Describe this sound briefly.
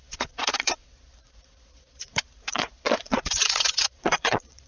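Irregular clicks, taps and scrapes of parts being handled as an Anet A6 3D printer's frame is taken apart with a screwdriver.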